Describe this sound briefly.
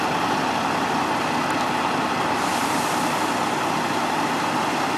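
Heavy recovery truck's diesel engine running steadily at a constant speed.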